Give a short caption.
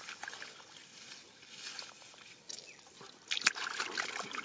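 Hands sloshing and splashing in shallow muddy water, groping for fish.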